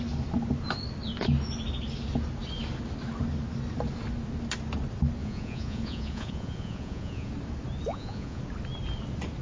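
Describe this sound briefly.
Wooden boat being paddled: paddle splashes and water sloshing.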